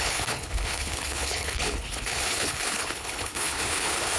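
Plastic courier mailer bag crinkling as it is handled and its contents are pulled out, with two sharp crackles about half a second and nearly two seconds in.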